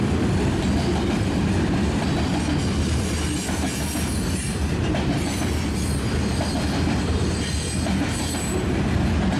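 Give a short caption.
Freight train of covered hopper cars rolling past at steady speed: a continuous rumble of steel wheels on rail with clacking over the rail joints.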